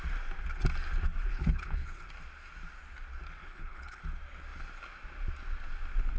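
Ice hockey play heard from a helmet-mounted action camera: skates on the ice and a steady low rumble of wind and movement on the microphone, with a few sharp knocks about one and nearly one and a half seconds in.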